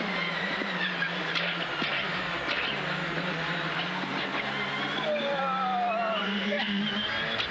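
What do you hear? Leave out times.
Citroen C3 R5 rally car's turbocharged four-cylinder engine driven hard, heard from inside the cabin.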